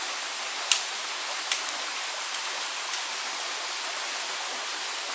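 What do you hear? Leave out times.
Steady rush of stream water.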